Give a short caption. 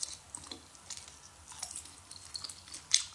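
Close-miked chewing of soft braised pork trotter: irregular wet smacks and sticky clicks of the mouth.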